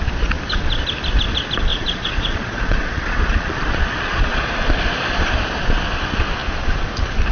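Wind rumbling and buffeting on the microphone while moving along a roadside, with road traffic passing. About half a second in comes a brief run of about a dozen quick, evenly spaced high ticks.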